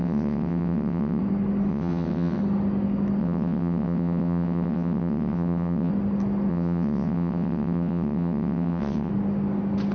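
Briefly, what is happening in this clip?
Steady mechanical hum from a running room appliance, even in pitch and level, with a few faint clicks.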